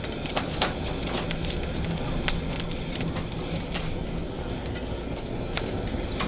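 Wood fire burning high under a rice pot on a grill, crackling with many sharp, irregular pops over a steady low rush of flame.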